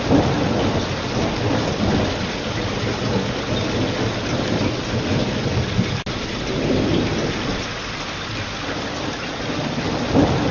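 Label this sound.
thunderstorm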